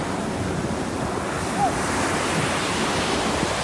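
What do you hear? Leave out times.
Ocean surf breaking and washing up a sandy beach.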